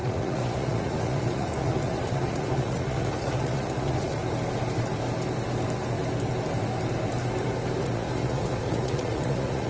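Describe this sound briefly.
Steady sizzling of food frying in a hot oiled frying pan: sausages, a fried hash and beaten eggs, with a few small pops. A steady low hum runs underneath.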